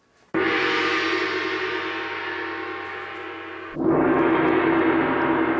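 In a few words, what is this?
gong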